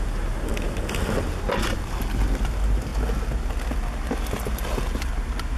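Honda D14A2 1.4-litre four-cylinder engine idling, heard as a steady low rumble inside the car's cabin. One sharp thump comes about one and a half seconds in, and a few light clicks near the end.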